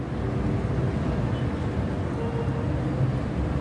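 Busy street ambience: a steady rumble of traffic with indistinct voices in the background.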